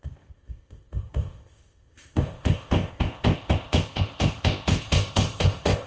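Claw hammer driving a small nail through the bookcase's thin back panel into its wooden side: a few light taps to start the nail, then a fast, even run of about five strikes a second.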